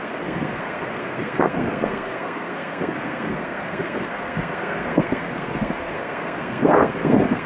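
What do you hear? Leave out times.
Wind buffeting the microphone over the steady wash of surf from a rough sea.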